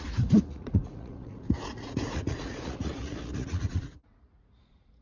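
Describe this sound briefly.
Felt-tip marker scratching across a cardboard box, close up, with repeated sharp taps and knocks of the pen and hand against the box.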